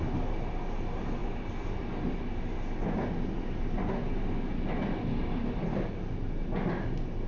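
Intercity passenger train running at close to 160 km/h, heard from the rear end of the last coach: steady wheel-on-rail rolling noise, with a few brief swells in the second half.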